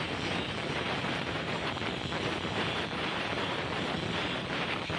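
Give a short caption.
Electric angle grinder running at speed with its disc pressed against the steel blade of an old machete: a high whine over harsh, fluttering grinding noise as the blade is ground down during restoration.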